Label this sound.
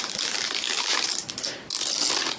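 plastic wrap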